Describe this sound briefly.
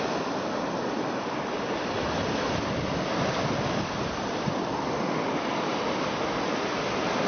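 Lake waves breaking and washing up a sandy shore.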